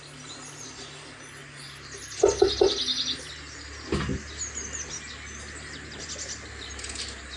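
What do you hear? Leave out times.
Small birds chirping and twittering in quick falling trills over a faint low hum.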